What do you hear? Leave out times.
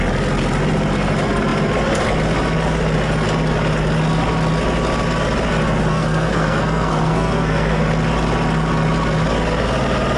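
Tractor engine running steadily under way, heard from inside the cab, with a faint higher whine above the engine note.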